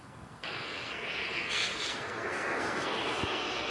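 White noise played from a smartphone's speaker, starting suddenly about half a second in and growing slightly louder.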